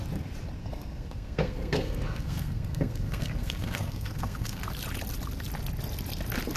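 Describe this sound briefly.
Water poured from a plastic bottle, splashing over a fish being rinsed and rubbed by hand, with scattered small clicks and rustles of handling on leaves, over a steady low rumble.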